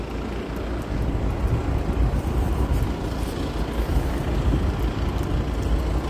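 Blizzard wind gusting over the microphone: a low buffeting noise that swells and eases from gust to gust.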